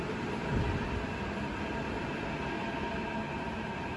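A Delhi Metro electric train pulls in alongside the platform: a steady electric whine of several held tones over the rumble of wheels on the rails, with a brief low thump about a second in.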